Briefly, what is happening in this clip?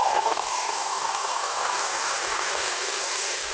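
Champagne poured into a glass.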